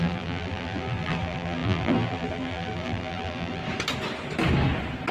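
An 81-722.1 metro car standing at a station with a steady electrical hum from its equipment. Several sharp clicks and knocks break in, the loudest a little over four and a half seconds in.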